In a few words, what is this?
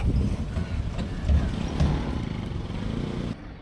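vehicle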